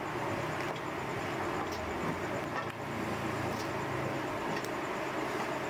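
A gas wok burner running with a steady rush, with a few sharp clinks of a metal ladle against the wok as red chilies are stirred in it.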